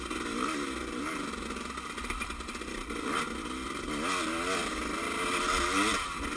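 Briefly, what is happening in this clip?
Off-road enduro motorcycle engine running on a rough dirt trail, its pitch rising and falling as the throttle is opened and closed, with wind rumbling on the camera microphone.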